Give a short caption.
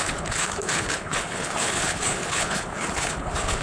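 Plastic snack packets crinkling and crackling as they are handled and shifted inside a cardboard box, with many sharp crackles.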